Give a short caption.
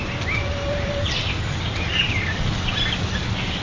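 Several wild birds calling and chirping.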